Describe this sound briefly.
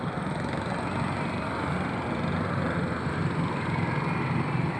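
Road traffic passing: steady engine and tyre noise.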